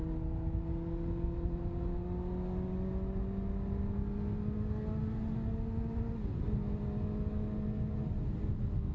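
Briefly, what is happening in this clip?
Small motorbike engine running while riding.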